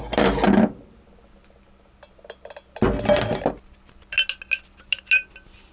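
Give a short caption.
Rusty cast-iron hand-crank coffee grinder being taken apart by hand: metal parts scraping, rubbing and clinking against each other as tools work them loose.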